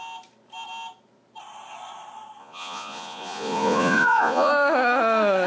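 A young child's voice: a loud, high-pitched, drawn-out vocal squeal lasting about two seconds, wavering up and down in pitch, starting a little past the middle.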